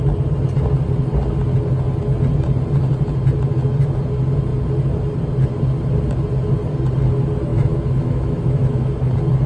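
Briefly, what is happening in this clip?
ATR 42-500's Pratt & Whitney PW127 turboprop engine and propeller droning steadily at taxi power, heard from inside the passenger cabin. The drone is low and even, with a steady hum above it.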